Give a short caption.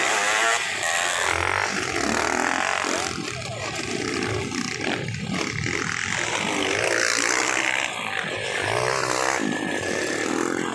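Motocross dirt bike engines revving up and down as the bikes ride past on a dirt track, with crowd voices underneath.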